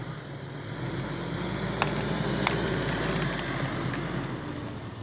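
Mitsubishi Pajero Sport's engine running as the SUV drives slowly past over rough grass, growing louder to about the middle and then fading as it moves away. Two sharp clicks come in the middle.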